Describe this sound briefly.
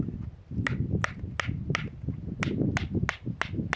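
Dry wood being struck in quick, even blows.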